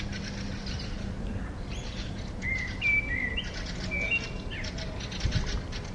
Sound effects > Animals
A peaceful ambient field recording of birds singing in a quiet urban garden, captured in stereo. Recorded in early spring using a mobile phone microphone. Ideal for use in meditation, ambient soundtracks, background layering, or nature projects. No processing or effects applied – natural, unedited soundscape.